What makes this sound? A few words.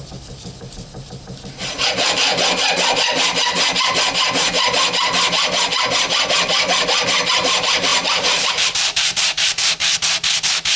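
sanding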